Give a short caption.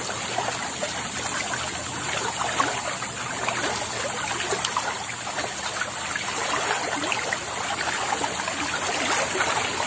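Water flowing in a small stream, a steady rushing and babbling with a constant high hiss above it.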